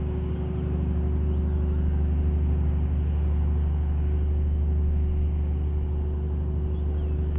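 A motorboat engine running at a steady speed with a deep, even drone.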